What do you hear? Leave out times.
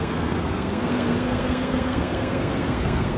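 Freeway traffic noise: a steady wash of cars and trucks.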